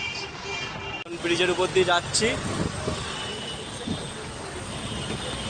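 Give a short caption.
Busy road traffic heard from a vehicle moving through it: engine and tyre noise from buses and motorbikes, with horns sounding.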